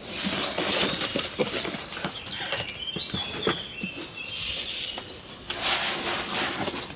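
A cardboard shipping box being unpacked by hand: cardboard rustling and scraping, with irregular knocks and bumps as the flaps are opened and an inner box is lifted out.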